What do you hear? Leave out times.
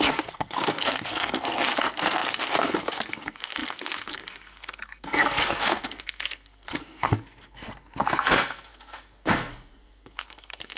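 Foil trading-card pack wrappers crinkling and tearing as hands handle and open packs, with irregular crackles and clicks.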